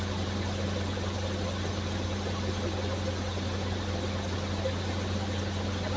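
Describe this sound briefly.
1975 Corvette's 350 small-block V8 idling steadily, with an even low drone that does not change. The engine is running to bleed air from the cooling system after a new aluminum radiator was fitted.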